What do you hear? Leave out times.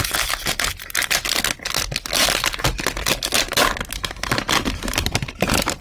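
An Upper Deck MVP hockey card pack's wrapper is torn open and crinkled in the hands: a long run of crackling rustles with a couple of brief pauses.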